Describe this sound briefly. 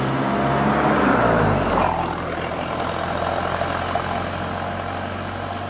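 Road vehicle engines: a van passing close by.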